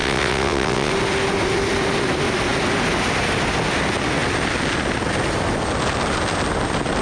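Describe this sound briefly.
Heavy wind rush over the microphone at highway speed on a Kawasaki Ninja ZX-10R, with the bike's inline-four engine droning steadily underneath.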